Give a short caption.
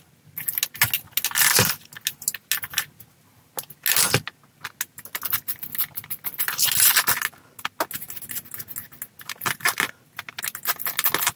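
Metal buckles and D-rings on leather bracers clinking, with leather and fur rustling and scraping as they are handled: irregular small clicks and rustles, a few louder.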